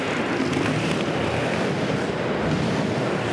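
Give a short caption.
Skateboard wheels rolling on concrete, with sharp clacks and thuds scattered throughout as boards pop, land and strike ramp edges.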